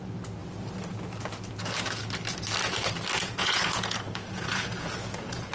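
Small clear plastic bag crinkling as it is handled and opened, with small metal grommets clicking against each other as they are tipped out into a palm. A quick cluster of clicks and rustles, busiest in the middle.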